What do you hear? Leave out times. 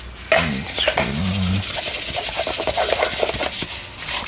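Plastic foam cannon bottle handled and screwed onto the cannon's brass head.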